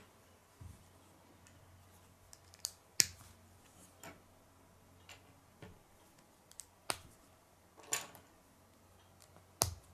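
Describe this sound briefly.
K'nex plastic rods and connectors clicking and clattering as they are handled, snapped together and set down on a wooden tabletop. Scattered sharp clicks, with a few longer rustling clatters.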